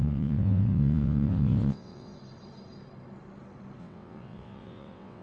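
A loud low rumble that cuts off suddenly a little over one and a half seconds in, leaving a quieter steady hum.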